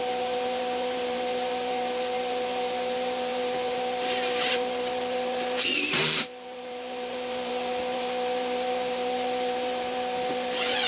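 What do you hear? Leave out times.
Yellow cordless drill/driver driving screws into 2x4 framing in short runs.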